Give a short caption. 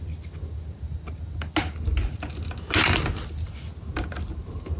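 A metal pick and small hand tools working at a stuck part on an RC truck: scattered sharp clicks and taps with a few short scraping passages.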